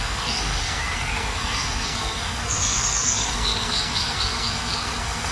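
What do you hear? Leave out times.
Birds chirping over a steady hiss of rain.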